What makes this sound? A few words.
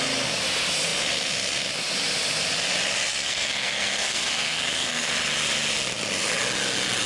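pulling tractor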